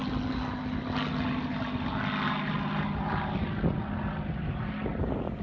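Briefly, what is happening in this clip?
Hispano Buchón (Spanish-built Bf 109) piston fighter's Merlin V12 engine and propeller on a low pass.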